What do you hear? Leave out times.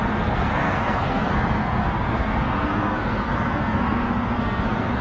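Road traffic passing on a street: several vehicles go by one after another, each swelling and fading, over a steady low engine hum.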